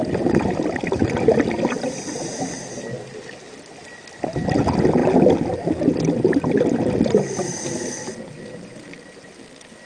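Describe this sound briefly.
Scuba diver breathing through a regulator underwater.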